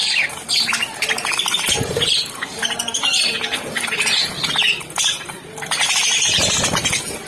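A flock of budgerigars chattering: many quick chirps and short squawks overlapping, busiest about five and a half seconds in.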